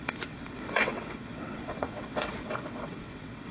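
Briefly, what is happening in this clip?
Scattered small clicks and taps of blue plastic quick-splice (suitcase) connectors being handled and fitted onto copper wire by hand.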